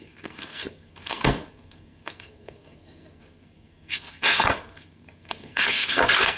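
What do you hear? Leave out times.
A parcel's packaging being torn open and crinkled by hand.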